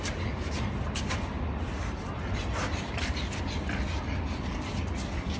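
A pug in a wheeled dog wheelchair moving over a hard floor: irregular light clicks and taps from its paws and the cart, over a steady low hum.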